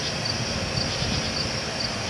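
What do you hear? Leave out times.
Night insects chirping in a steady chorus of short, repeated high chirps over a low steady background noise.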